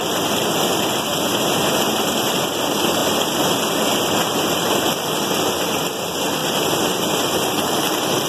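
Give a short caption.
Steady rain falling on a 10 mm multiwall (cellular) polycarbonate roof, heard from underneath as an even, dense patter that does not let up.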